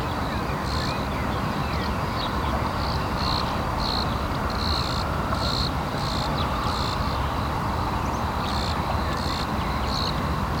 Rijeka, Croatia, Grasshoppers Game - Grasshoppers Birds - 3
Primorsko-Goranska županija, Hrvatska, 19 May 2013